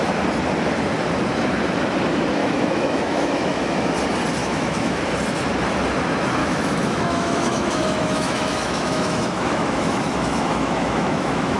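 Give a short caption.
A long freight train of rail tank wagons rolling steadily past at close range, its wheels running over the rails.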